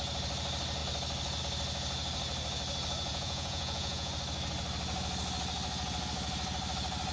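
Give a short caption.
Large vertical band saw running and ripping a mahogany plank lengthwise, over the steady drone of the belt-driven drive below the table.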